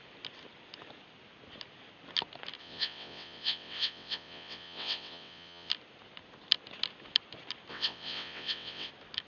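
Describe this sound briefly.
Footsteps on a steep forest floor.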